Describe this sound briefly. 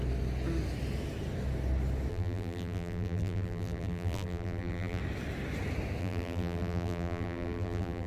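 Steady low outdoor rumble.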